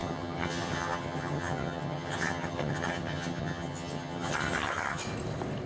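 Canadian Pacific diesel locomotive rolling slowly past: a steady low rumble with scattered clanks, and a quick run of sharp knocks about four and a half seconds in.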